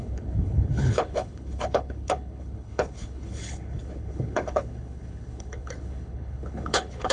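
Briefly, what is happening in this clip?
Irregular metallic clicks and clinks of a gloved hand and tools working among parts in a car's engine bay, over a steady low hum.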